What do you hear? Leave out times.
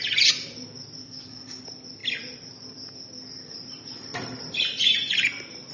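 Caged budgerigars giving short chirps in scattered bursts, about seven of them, over a steady high-pitched tone.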